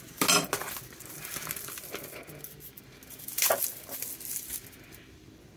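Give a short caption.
Clear plastic shrink-wrap being torn open and peeled off a stack of paper card bases, crinkling.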